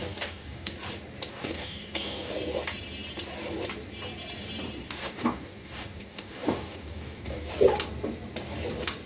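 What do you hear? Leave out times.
Bottle gourd being peeled by hand: a blade scraping strips of the tough green skin off in repeated, irregular rasping strokes, a few of them louder.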